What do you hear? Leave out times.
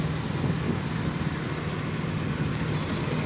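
Steady road noise of riding along a busy highway: an even rush of wind and traffic with a low, steady engine hum underneath.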